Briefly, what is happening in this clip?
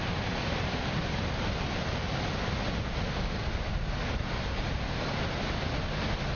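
Niagara Falls: the steady, loud rush of a huge volume of falling and churning water, unbroken throughout.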